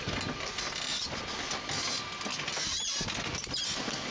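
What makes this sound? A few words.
airplane engine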